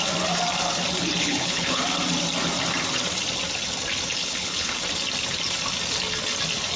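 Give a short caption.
Flour-coated white snapper frying in a skillet of hot oil: a steady sizzle.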